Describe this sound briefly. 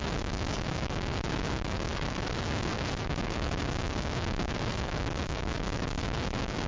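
Wind rushing loudly and steadily over the microphone on a moving motorcycle, mixed with the motorcycle's running engine.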